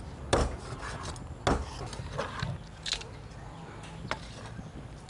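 Meat cleaver chopping pork ribs on a wooden cutting board: two heavy chops about a second apart, then a few lighter knocks.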